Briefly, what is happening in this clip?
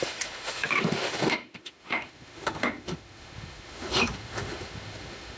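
Irregular scraping, rustling and clunking of metal suspension parts being handled and fitted by hand.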